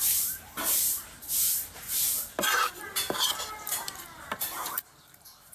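Close-up chewing of food, a bite about every two-thirds of a second, then a metal spoon scraping and clinking against a plate for a couple of seconds from about two and a half seconds in. The sound drops off suddenly near the end.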